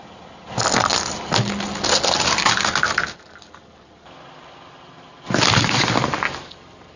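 Car tyre rolling over and crushing objects on asphalt: a long run of crackling and sharp cracks about half a second in, lasting a couple of seconds, as a plastic lollipop toy breaks, then a shorter crunch a few seconds later as an apple is squashed.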